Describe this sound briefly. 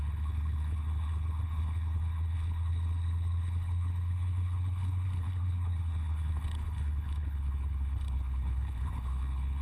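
Steady rush of wind buffeting a camera microphone on a moving Honda CBR600F4i sport bike, a heavy low rumble, with the bike's engine running steadily beneath it.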